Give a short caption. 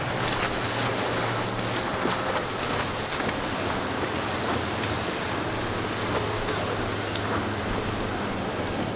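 Powerboat engines running at speed, a steady low drone, over the hiss of water and wake, with wind buffeting the microphone.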